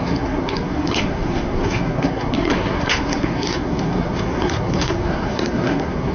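Close-miked chewing of a mouthful of stuffed garlic bread: irregular small wet clicks and smacks of the mouth, with no words.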